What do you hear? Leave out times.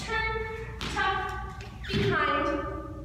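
A woman's voice speaking, with light taps and thuds of Irish dance soft shoes landing on the studio floor several times as a step is danced.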